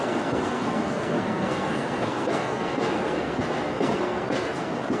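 Amtrak Northeast Regional's Amfleet passenger coaches rolling past close by: a steady rushing rumble of wheels on rail, broken by sharp clicks from the wheels over the track every half second to a second.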